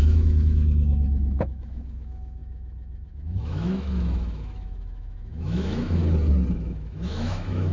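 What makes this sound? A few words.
truck engine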